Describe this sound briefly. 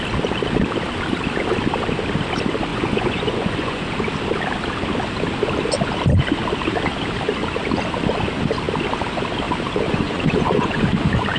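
Colour pencil scratching across paper as an area is shaded in, a steady soft hiss.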